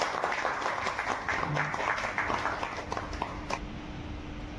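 A small group of people clapping in applause, thinning out and stopping near the end.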